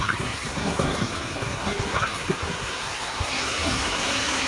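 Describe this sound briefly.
Wind buffeting the phone's microphone in gusts.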